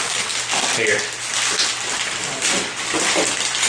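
A brief spoken word, then quiet room sound with a few faint clicks and rustles.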